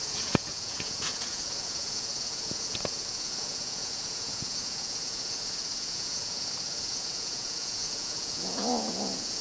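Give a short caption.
Cicadas singing in a steady, high buzzing chorus.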